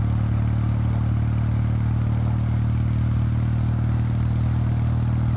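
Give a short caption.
Kawasaki W800 Street's air-cooled parallel-twin engine through its stock exhaust, running under way at a steady engine speed, its note holding one even pitch throughout.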